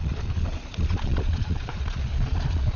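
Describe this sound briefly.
Mountain bike riding fast down a rocky dirt singletrack, heard from a camera on the rider: tyres rattling over rocks and dirt and the bike clattering, under heavy wind rumble on the microphone.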